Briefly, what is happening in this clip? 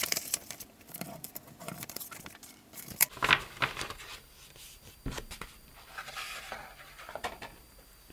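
Cardstock pages being scored and folded in half, with a bone folder rubbed along the creases: an uneven run of paper rustles, scrapes and light taps.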